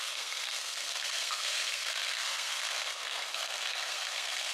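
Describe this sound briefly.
Rotating brush of a battery-powered 7¼-inch gauge rail-cleaning trolley scrubbing along the rail as the trolley travels, a steady, even hissing scrape.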